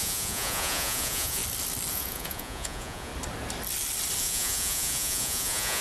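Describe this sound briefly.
Hand ratchet clicking in several runs as it runs down the mounting bolts of a new direct-injection high-pressure fuel pump on a turbocharged Honda four-cylinder engine.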